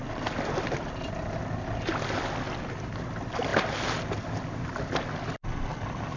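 Fishing boat's motor running slowly in gear at trolling speed, a steady low rumble, with water rushing and splashing along the hull and wind buffeting the microphone. The sound drops out for an instant near the end.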